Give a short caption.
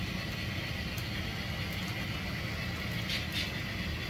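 Model railroad freight cars rolling along the track: a steady low rumble of wheels on rail.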